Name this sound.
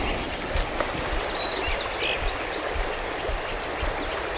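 outdoor ambience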